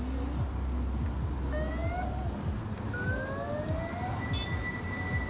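Electric scooter motors whining as they pull away, several rising whines climbing in pitch as the scooters speed up, over a steady rushing noise of riding.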